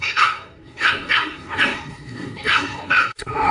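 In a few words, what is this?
dog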